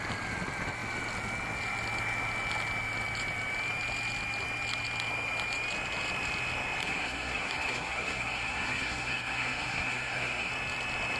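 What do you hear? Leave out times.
Electric motor and propeller of a Slow Stick model plane, heard from the keychain camera riding on it: a steady high whine over wind rush.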